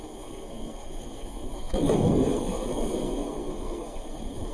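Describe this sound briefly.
A person jumps feet-first into a canyon pool.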